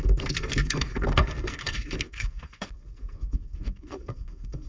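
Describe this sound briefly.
Close handling noise of a small rubber overflow hose being worked onto the metal overflow nipple of a radiator filler neck, by hand and with needle-nose pliers. Irregular clicks, scrapes and rustling come in spells, with a couple of brief lulls.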